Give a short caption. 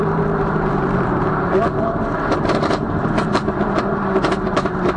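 Sports-car engines accelerating hard through the gears, the pitch climbing and dropping at each shift, heard from inside the C7 Corvette's cabin.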